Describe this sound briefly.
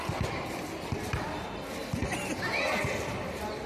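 Basketball bouncing on a hard outdoor court in live play, a string of sharp, irregularly spaced thuds, with players and onlookers calling out.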